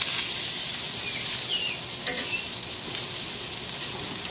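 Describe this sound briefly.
Chicken thighs and bacon-wrapped beef steaks sizzling steadily on the hot grate of a Kamado Joe charcoal grill.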